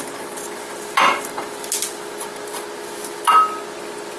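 Sharp metallic clinks and clanks of brake pads, spring clips and caliper knocking together as pads are fitted into a 2004 Mazda 6 front brake caliper. There are four knocks, the loudest about a second in, and the last one rings briefly.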